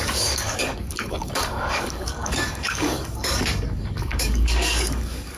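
Close-up eating sounds: wet chewing and mouth clicks of people eating rice by hand, with soft squelches of fingers mixing food. A brief low rumble comes about four and a half seconds in.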